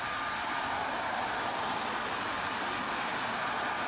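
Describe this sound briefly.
City street traffic noise, a steady wash of passing cars.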